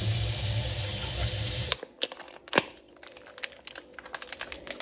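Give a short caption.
Food-preparation sounds: utensils clicking and knocking against cookware.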